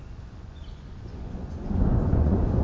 Via Lanzone, Milano MI, Italy - Rain in a milanese garden
Recorded with omni pair of mics from a balcony overlooking a city centre hidden garden